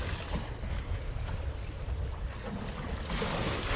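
Wind rumbling on the microphone over water washing around a small fishing boat. About three seconds in it grows louder, with a stronger hiss.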